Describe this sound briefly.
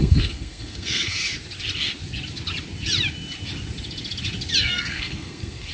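Birds chirping and calling faintly.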